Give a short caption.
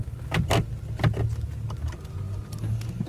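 Steady low hum of the Tesla Model S's cooling fans still running after the air conditioning has been switched off, with irregular short clicks and light knocks over it.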